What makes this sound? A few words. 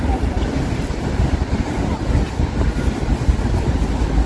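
wind noise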